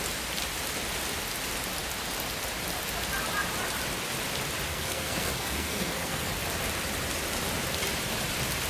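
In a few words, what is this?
rain, tram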